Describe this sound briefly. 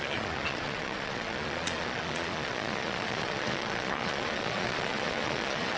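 Steady rain falling: an even hiss with a few faint taps.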